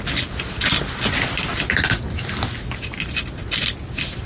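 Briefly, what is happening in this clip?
A cat eating dry cat food from a bowl.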